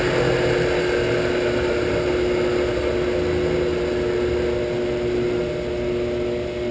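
Shopsmith 10ER headstock belt-driven by a Leeson 3/4 HP DC motor, running unloaded with a steady hum and a held tone. It grows quieter near the end as the controller's speed knob is turned down.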